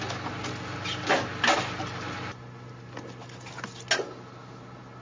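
A vehicle engine idling steadily, with a few sharp knocks over it; the hum drops and changes about two seconds in, and the loudest knock comes near the end.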